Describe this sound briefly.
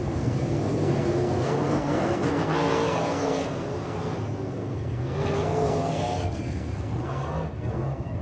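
A pack of 305 winged sprint cars racing on a dirt oval, their small-block V8 engines running hard.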